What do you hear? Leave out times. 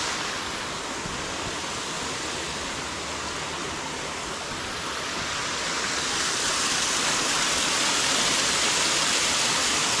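Rushing creek water.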